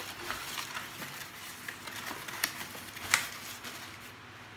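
Packaging and parcel items being handled: rustling with scattered small clicks and taps, and one sharper click about three seconds in.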